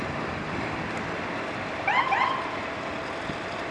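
Steady road-traffic noise at a busy intersection. About two seconds in, two short high squeaky calls that bend up and down.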